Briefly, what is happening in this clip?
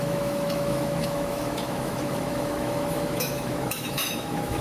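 Spoons and forks clinking and scraping on dinner plates.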